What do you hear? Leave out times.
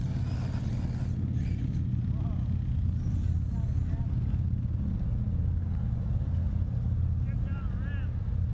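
Electric RC truck's motor whining, its pitch rising and falling in quick glides as it is driven around the dirt track.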